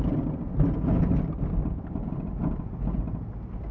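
Low road and engine noise of a moving car heard from inside the cabin, loudest about a half to one and a half seconds in and easing off toward the end.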